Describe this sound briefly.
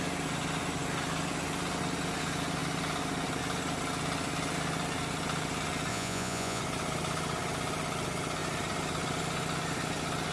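Small engine-driven water pump running steadily, feeding water to a well-drilling rig.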